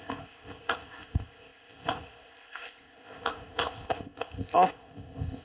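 Knife chopping food on a cutting board in irregular strokes, about eight sharp knocks.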